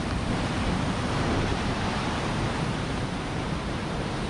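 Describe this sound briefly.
Wind buffeting the microphone over the steady rush of a snowmelt mountain stream and waterfall.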